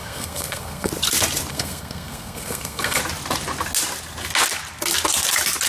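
Dry dead twigs and leaf litter crackling and snapping under footsteps: scattered sharp cracks that come thicker near the end.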